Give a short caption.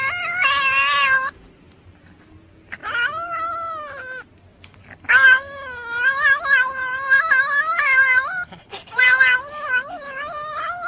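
Domestic cat meowing in long drawn-out calls, about eight of them with short pauses between, the pitch wavering up and down within each call.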